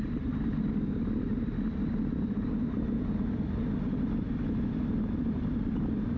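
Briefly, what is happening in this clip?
Yamaha Viking side-by-side's single-cylinder engine running steadily while the vehicle drives along.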